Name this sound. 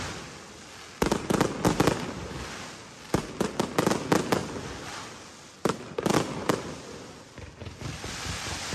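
fireworks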